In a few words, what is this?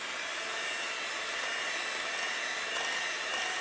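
hand mixer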